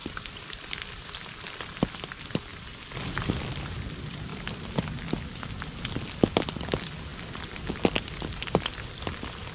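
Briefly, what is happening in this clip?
Rain falling into a shallow puddle on a leaf-covered path: a steady hiss of rain with many separate drops splashing sharply into the water at irregular moments.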